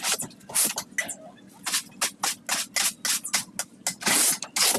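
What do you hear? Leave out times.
A stiff stick broom sweeping dry leaves and grit off the inside of a fiberglass boat hull: quick, repeated scratchy strokes with a couple of brief pauses, cleaning the hull before it is used as a mold.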